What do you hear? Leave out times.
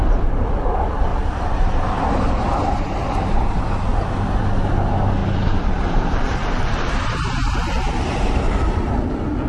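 Jet noise from a U.S. Navy F/A-18 Hornet's twin turbofan engines.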